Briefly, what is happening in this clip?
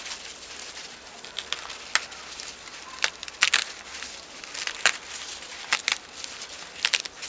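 Dry sweet corn husks and leaves crackling and snapping as a dried ear of corn is broken off its stalk by hand. The crackles are scattered and irregular.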